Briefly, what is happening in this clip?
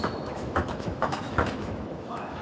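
Table tennis ball clicking sharply off the bats and table in quick exchanges.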